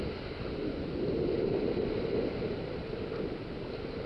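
Wind rumbling on the microphone over small waves washing up a sandy beach, a steady low rush with no distinct events.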